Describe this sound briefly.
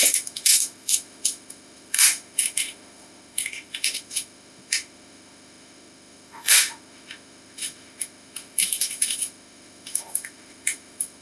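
Hard plastic phone case halves clicking and snapping onto a Samsung Galaxy Z Flip as they are fitted and pressed home, a scatter of small plastic clicks and taps.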